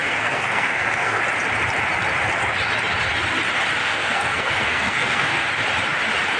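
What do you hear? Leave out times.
Heavy tropical downpour: a loud, steady hiss of rain, with cars and motorbikes splashing through flood water on the street.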